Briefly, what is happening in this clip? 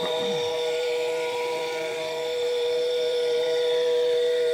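Steam whistle blown on live steam from a small vertical boiler: one long, steady blast of two close tones with a hiss of steam over them.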